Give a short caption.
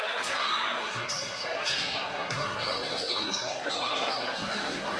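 Basketball game sounds in a gymnasium: a ball bouncing on the hardwood court amid players' and onlookers' voices, echoing in the large hall.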